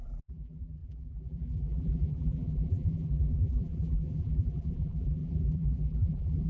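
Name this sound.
wind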